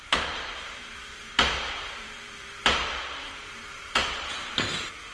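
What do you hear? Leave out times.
Hammer blows on steel wedges and bar at the lock edge of a steel security door during a forced-entry leverage attack on the lock, each strike metal on metal with a short ring.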